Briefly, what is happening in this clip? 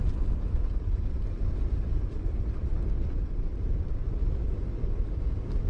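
Steady low wind rumble buffeting a Rode VideoMic GO II shotgun microphone shielded only by its foam pop filter, at riding speed on a moving vehicle.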